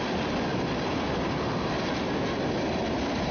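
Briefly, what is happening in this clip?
Freight cars of a mixed train, centerbeam flatcars loaded with lumber and tank cars, rolling past close by, with a steady loud noise of steel wheels on rail.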